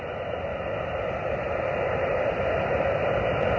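Xiegu G90 HF transceiver's speaker hissing with band noise on the 12-meter band. It is a steady hiss confined to a narrow voice-width filter and grows slightly louder. No station answers the call.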